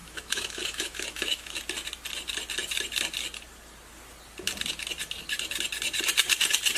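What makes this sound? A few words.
wire cutter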